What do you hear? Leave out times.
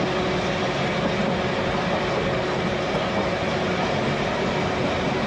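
Manx Electric Railway tram running along the track, heard from on board: a steady rumble of wheels on rail with a faint steady hum.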